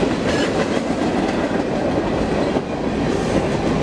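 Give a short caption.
Norfolk Southern freight train passing. The lead locomotive's air horn blasts as it approaches the grade crossing.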